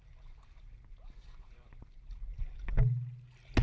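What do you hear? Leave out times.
Camera in a waterproof case submerged in a swimming pool: a muffled, quiet stretch underwater.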